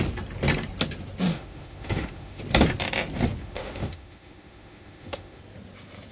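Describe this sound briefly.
Dishes and utensils being handled.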